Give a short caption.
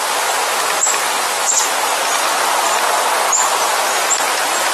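Woodpecker pecking at a suet block in a wire cage feeder.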